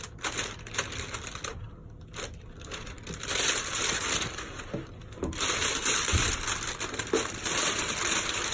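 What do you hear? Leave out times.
Silver metallic foil wrapping paper crinkling and rustling in a cardboard shoebox as sneakers are lifted out.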